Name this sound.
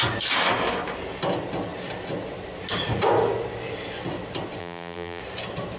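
screwdriver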